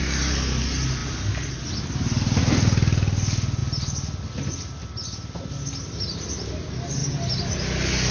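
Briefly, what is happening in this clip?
Small motorbike engines running.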